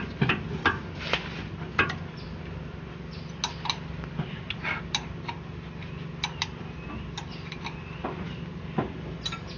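Light metal clicks and clinks at irregular intervals, from hydraulic gauge fittings (quick couplers) being handled and fitted, over a steady low hum.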